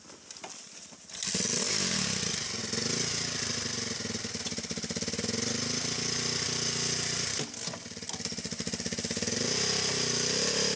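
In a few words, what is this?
quad bike engine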